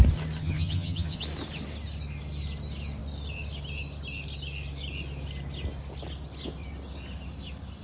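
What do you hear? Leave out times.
European goldfinches chirping in quick twittering runs, on and off. There are two dull thumps.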